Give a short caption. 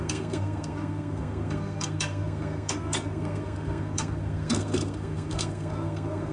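Kitchen utensils and dishes clinking: irregular light taps and clicks, with a steady low hum underneath.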